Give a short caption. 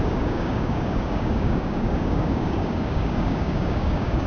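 Pacific Ocean surf washing up a flat sand beach, a steady wash, with wind buffeting the microphone.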